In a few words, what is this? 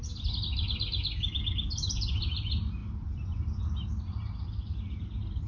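bird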